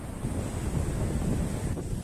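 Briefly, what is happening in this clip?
Torrent of fresh water rushing through a breach in a beach sand bar, a steady heavy rush of churning water running out into the surf.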